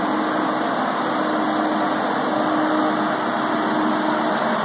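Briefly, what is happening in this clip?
Steady whir of a ceiling-mounted cooling unit's fan, an even, unbroken hum with a faint low tone running through it.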